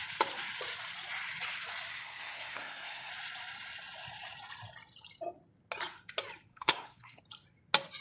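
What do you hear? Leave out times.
Beef stew sizzling in a wok while a metal spoon stirs it, clinking and scraping against the pan.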